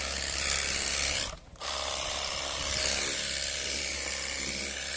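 Battery-powered portable pressure washer running, its pump motor humming under the hiss of a wide flat-spray jet of water rinsing a scooter's bodywork. The spray cuts out briefly about one and a half seconds in, then starts again.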